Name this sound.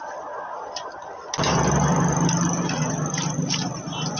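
engine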